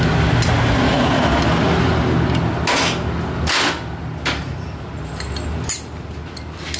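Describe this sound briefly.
Metal clutch plates and linings clicking and clunking as they are fitted into the clutch by hand.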